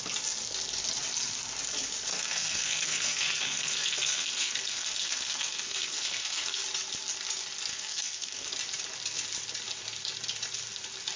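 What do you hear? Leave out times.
An egg frying in hot bacon fat in a frying pan, sizzling steadily.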